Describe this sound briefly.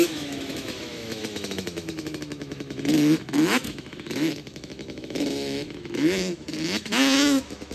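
Yamaha Banshee 350's twin-cylinder two-stroke engine revving up and down over and over as the quad is ridden hard around a dirt track, run with its air box off.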